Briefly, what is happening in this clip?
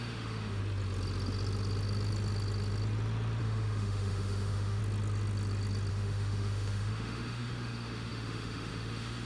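International Harvester 956 XL tractor's six-cylinder diesel engine running steadily under ploughing load.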